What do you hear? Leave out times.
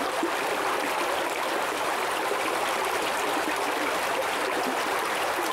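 Waiau River, a forest stream, flowing with a steady babble of running water.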